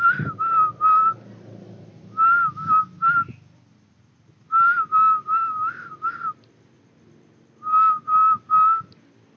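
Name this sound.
whistling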